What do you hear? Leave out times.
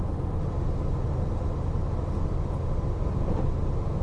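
Steady low rumble inside a KiHa 261 series diesel railcar running at speed.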